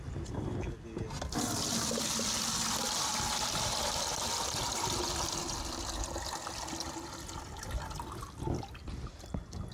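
Beetroot liquid poured from a bucket through a plastic strainer into another bucket: a steady splashing pour that starts about one and a half seconds in, then thins to a trickle near the end.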